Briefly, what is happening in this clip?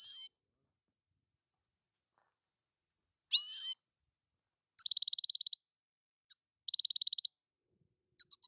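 Goldfinch singing.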